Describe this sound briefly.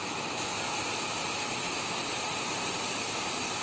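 Heavy rain pouring steadily onto a concrete yard, a dense, even hiss of countless drops.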